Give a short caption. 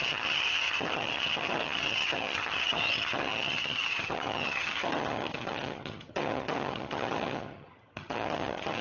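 Fireworks going off close by: rapid pops, bangs and crackling, with a high warbling whistle above them for most of the time.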